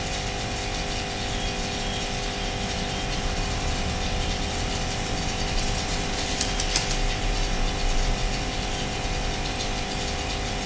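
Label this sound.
hum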